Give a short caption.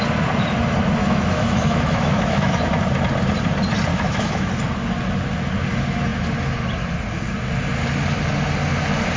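Heavy diesel engines of Shantui crawler bulldozers and a tipping dump truck running steadily as the dozers push dirt. The engine note shifts now and then.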